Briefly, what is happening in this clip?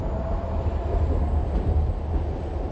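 Passenger train rolling along the track, heard from on board: a steady low rumble of wheels on rail.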